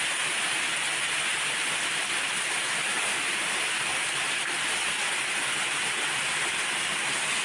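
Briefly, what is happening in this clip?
Heavy rain falling steadily, an even hiss with no break, on palm fronds and trees.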